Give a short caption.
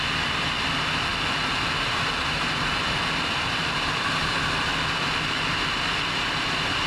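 Pitts biplane's piston engine and propeller running steadily in flight, heard through an onboard camera as a loud, unchanging drone mixed with wind rush.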